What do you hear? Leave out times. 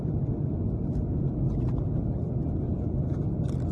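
Steady low rumble of an airliner cabin in flight: engine and airflow noise.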